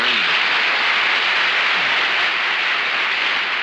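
Studio audience applauding, a dense steady clapping that eases off near the end.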